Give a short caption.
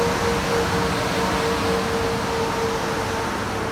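Polish EP09 electric locomotive pulling out with a train of passenger coaches.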